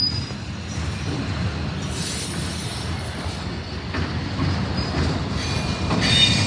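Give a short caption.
Train cars rolling slowly past, with steel wheels squealing at times in high tones.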